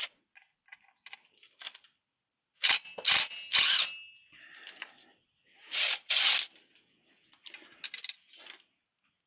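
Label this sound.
cordless driver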